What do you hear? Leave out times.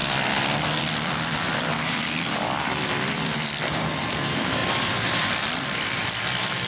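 Several sport quad (ATV) engines running hard and revving, a continuous, loud engine sound that rises and falls as the quads ride round a dirt track.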